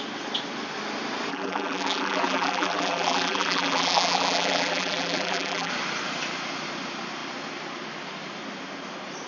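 A road vehicle passing by: a swell of noise that builds over a few seconds, peaks about four seconds in, then fades away. A few short high chirps come near the start.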